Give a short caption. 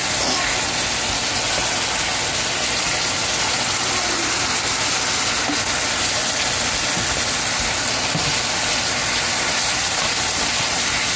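Marinated shrimp sizzling in oil in a frying pan on high heat, with a wooden spatula scraping and stirring them around the pan. Scattered sharp clicks where the spatula knocks against the pan.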